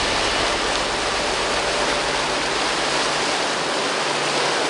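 Fast, shallow mountain river rushing over rocks, a steady hiss of whitewater with no breaks.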